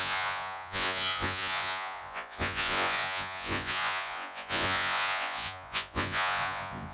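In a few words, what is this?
rifle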